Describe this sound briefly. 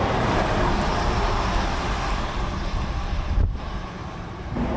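Road vehicle noise: a steady low engine hum.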